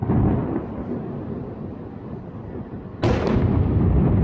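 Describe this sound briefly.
Aerial firework shells bursting.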